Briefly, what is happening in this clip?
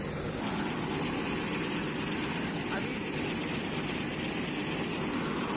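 Combine harvester running close by at work: a loud, steady din of engine and threshing machinery.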